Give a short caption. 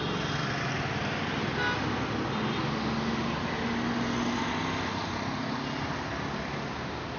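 City road traffic: cars, a van and motorcycles passing close by, their engines and tyres making a steady noise, with horns tooting faintly now and then.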